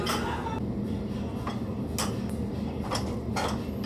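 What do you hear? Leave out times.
Small ceramic bowls clinking and knocking as they are handled and set out on trays, a scattering of separate sharp clinks over a steady low background hum.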